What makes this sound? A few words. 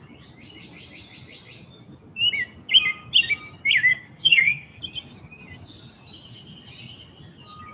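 bird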